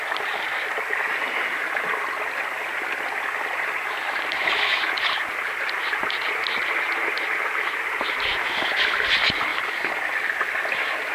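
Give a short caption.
Steady rush of running water, like a small creek or cascade, with a few faint taps and clicks over it.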